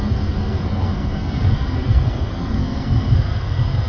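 Wind rumbling and buffeting on the microphone, with a steady low engine hum underneath from the truck hauling the boat trailer.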